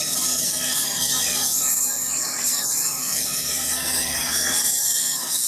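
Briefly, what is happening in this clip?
Handheld gas torch flame burning with a steady hiss, heating the edge of a curved hatchet blade to red heat to harden it before quenching.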